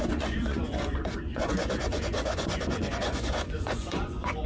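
Hand nail file rubbed quickly back and forth across the nails of a practice mannequin hand, making a run of rapid scratchy strokes that become sparser near the end.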